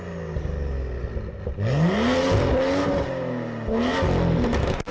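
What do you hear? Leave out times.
BMW M2 F87's turbocharged straight-six, breathing through an Akrapovič titanium full exhaust system, revved hard in neutral: idling.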